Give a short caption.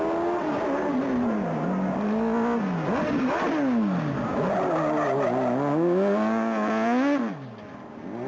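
Open-wheel single-seater formula car's engine revving up and down over and over as it accelerates and slows between cones, its pitch climbing and falling again and again.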